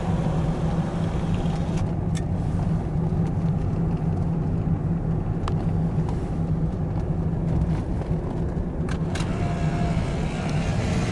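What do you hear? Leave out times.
Rolls-Royce Phantom VI under way, heard from inside its rear cabin: a steady low hum of the V8 engine mixed with road noise. A few faint clicks come through along the way.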